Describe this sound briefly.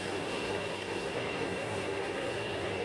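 Hydrovac excavator truck on a CAT CT660 chassis running its vacuum system while digging, a steady machine whine over a rushing hiss as the hose sucks soil from the hole.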